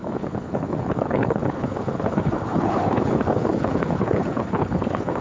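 Wind rushing and buffeting the microphone in the open bed of a moving pickup truck, a dense, unsteady rumble with no pauses.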